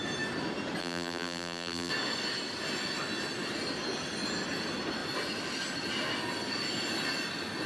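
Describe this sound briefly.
Steel wheels of slow-moving freight cars squealing steadily against curved track, several high tones held over a continuous rail rumble.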